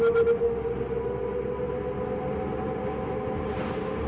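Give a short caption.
A 2005 New Flyer D40LF diesel transit bus heard from inside the cabin: a steady high whine over engine and road rumble.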